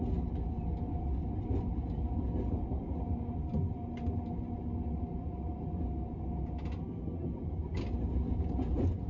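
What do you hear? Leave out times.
Hiroshima Electric Railway 1900-series streetcar (former Kyoto city tram) running along the line, heard from on board: a steady low rumble of wheels on rail. Over it a faint motor whine slowly rises and falls with speed, and a few sharp clicks come from the wheels and track.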